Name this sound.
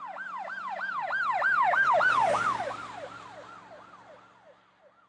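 siren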